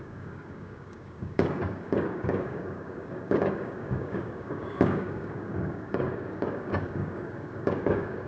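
Fireworks display: about a dozen sharp, irregularly spaced bangs from launching and bursting shells, each trailing off in a short echo.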